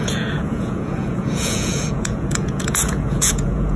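Brief hiss of CND SolarSpeed quick-dry spray misted onto freshly polished nails about one and a half seconds in, followed by a few sharp clicks, the loudest about three seconds in.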